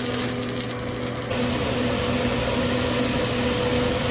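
Steady hiss of meat and vegetables sizzling on a hot teppanyaki griddle, over a steady low hum. In the first second or so there is a brief patch of crackling from the flame dying down on the griddle.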